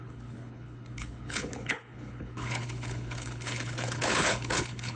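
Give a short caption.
Chef's knife cutting through a bunch of asparagus stalks onto a wooden cutting board, a few sharp knocks.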